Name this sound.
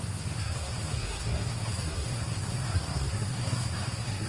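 ambient noise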